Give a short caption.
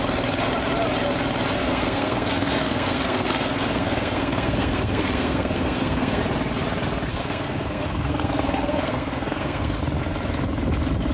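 Homemade helicopter's engine running steadily at a constant speed, a continuous mechanical drone with a low steady hum.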